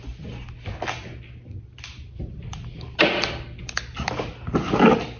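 Plastic snack packages and other items handled and moved about in a cardboard shipping box: scattered rustles and light knocks, with two louder handling noises at about three and five seconds in.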